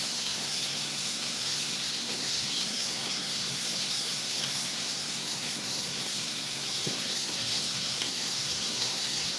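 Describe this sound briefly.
Hot oil sizzling steadily in a frying pan around pieces of fried chicken, with a few faint clicks as a spatula works in the pan.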